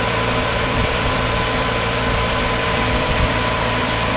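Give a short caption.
An engine idling steadily, with a constant low hum and several steady tones.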